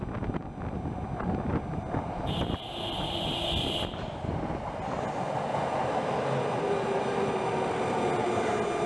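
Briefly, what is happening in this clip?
Electric subway train running in from the tunnel and braking into the platform.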